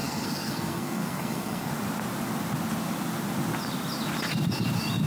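Small birds singing outdoors: a high buzzy trill that stops after about a second and a half, then near the end a run of short falling chirps. An uneven low rumble sits underneath and is loudest near the end.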